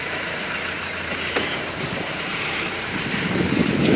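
Nissan Patrol SUV driving along a dirt road: a steady low engine hum under wind rushing over the microphone, with the rumble growing louder near the end.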